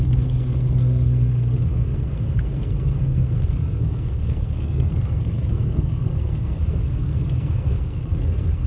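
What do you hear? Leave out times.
A car's engine and tyre noise droning steadily, heard inside the cabin while driving.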